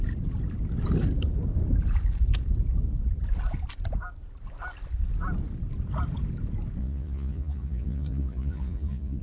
Sound recording by Zoe Soto. Wading in Kunkel Lake near the boathouse, Ouabache State Park, Bluffton, IN. Recorded at an Arts in the Parks Soundscape workshop at Ouabache State Park, Bluffton, IN. Sponsored by the Indiana Arts Commission and the Indiana Department of Natural Resources.
Bluffton, IN, USA, April 2019